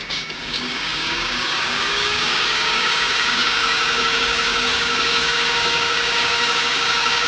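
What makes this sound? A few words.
milling machine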